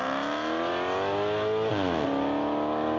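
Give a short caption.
Maserati GranTurismo V8 with a Fi Exhaust catless downpipe and valved exhaust, valves open.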